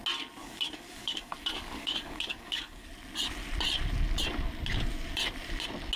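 Metal spoon scraping and stirring fried rice across the bottom of a hot metal pan, about two scrapes a second, with the rice frying. The scraping lifts the browned fond off the pan bottom.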